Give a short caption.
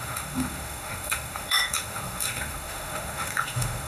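Metal spoon and fork clinking and scraping on ceramic plates, in scattered sharp clicks.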